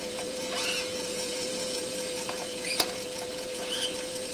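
A 1 kg drum coffee roaster running near the end of a roast: a steady mechanical hum with a constant tone from the drum, fan and cooling-tray stirring arms. A single sharp metal click about three seconds in comes as the sample trier is handled.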